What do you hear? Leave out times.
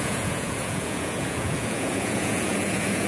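Sea surf washing in over shoreline rocks: a continuous rushing wash that swells several times as waves break and foam among the boulders.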